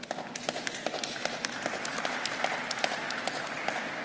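Audience applauding: scattered claps at first, filling out into steadier applause.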